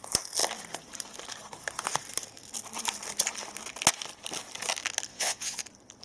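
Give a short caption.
Small cardboard candy boxes being torn open and handled by hand: crinkling and tearing of the packaging with many short clicks and taps.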